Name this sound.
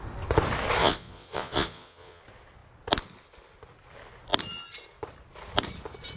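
handgun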